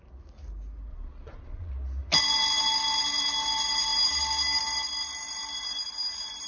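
Restored vintage electric fire bell, a twin-gong bell with its clapper between the two domes, starts ringing suddenly about two seconds in and rings continuously with a high metallic ring. Near the end the ringing stops and the gongs ring on as they fade.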